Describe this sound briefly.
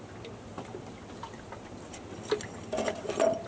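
Sparse light clicks and taps.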